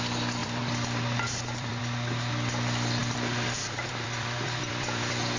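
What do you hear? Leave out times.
Automated pneumatic assembly machine running: a steady hiss and hum, with a few sharp clicks scattered through.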